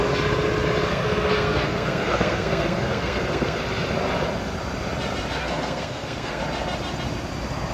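Boeing 787-9 jet airliner's engines on final approach with the gear down: a steady, distant jet rumble with a faint whine, slowly fading.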